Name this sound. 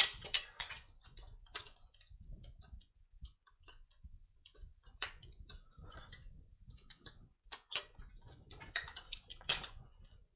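cable handling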